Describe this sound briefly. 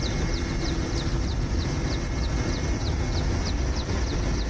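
Helicopter engine and rotor noise: a steady, loud rumble with a fast, even pulsing from the rotor blades.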